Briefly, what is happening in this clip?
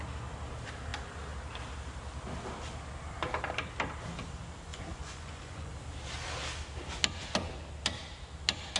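Scattered clicks and knocks of tools and metal parts being handled during suspension reassembly, over a steady low hum.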